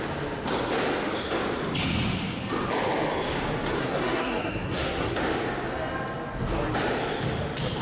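Squash rally: the ball struck by rackets and hitting the court walls, a series of sharp knocks coming about once a second or faster, with a few short high squeaks of shoes on the wooden floor.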